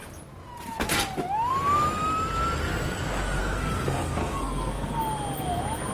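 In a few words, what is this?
siren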